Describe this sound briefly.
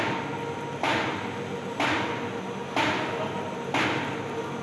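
Paper sheet-cutting machine running.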